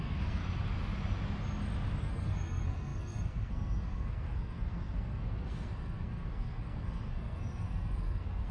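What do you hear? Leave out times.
Steady low rumble of street traffic.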